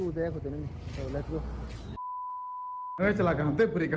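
A man speaking, broken about two seconds in by a single steady beep, about a second long, that blanks out all other sound: an edited-in bleep tone. Speech resumes right after it.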